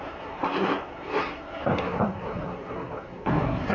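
A few quiet, short knocks and clatters as a hard plastic mineral feeder is handled.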